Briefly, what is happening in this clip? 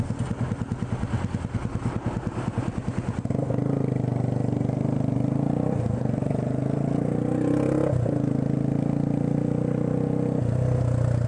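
Motorcycle engine idling with an even pulsing beat.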